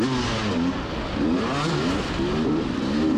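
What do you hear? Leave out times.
Enduro dirt bike engine revving up and down over and over, heard close up from the rider's own camera.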